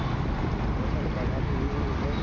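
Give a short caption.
Riding noise from a two-wheeler moving through city traffic: steady wind rumble on the microphone with passing vehicles, broken by a few brief horn toots.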